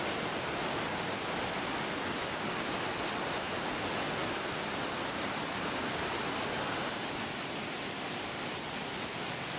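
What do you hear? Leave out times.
Loud, steady rush of heavy whitewater churning in the Iguazu River near the falls.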